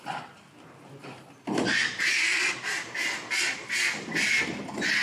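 A run of about eight loud, harsh animal calls at roughly two a second, starting a little under two seconds in.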